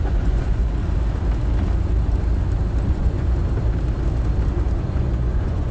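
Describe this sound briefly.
Dodge Power Wagon's 360 cubic-inch V8 running on wood gas from an onboard gasifier, heard from inside the cab while driving, with road noise.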